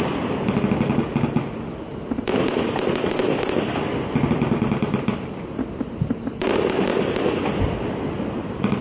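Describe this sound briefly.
Mandarin MC1091 49-shot consumer fireworks cake firing.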